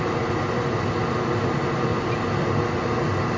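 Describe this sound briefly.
Concord gas furnace running with its burners lit and circulating blower on: a steady rush with several steady hum tones.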